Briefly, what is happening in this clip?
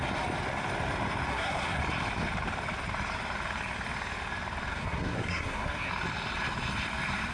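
Helicopter running at a distance.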